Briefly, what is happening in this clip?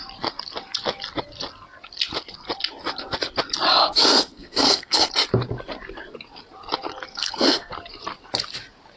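A person eating noodles close to a clip-on microphone: wet chewing and mouth noises throughout.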